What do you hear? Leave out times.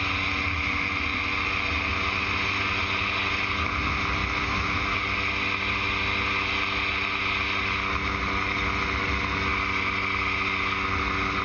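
Dominator gyroplane in flight, heard from an onboard camera: its engine runs steadily under heavy wind rush on the microphone.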